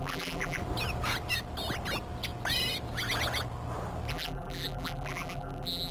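California scrub jay singing: a rapid, rambling run of squeaky whistles, warbles and clicks, many notes a second.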